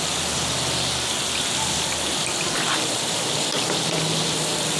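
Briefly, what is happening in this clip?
Dilute muriatic acid fizzing on calcite in the rock, a steady soft hiss of bubbling as the calcite dissolves.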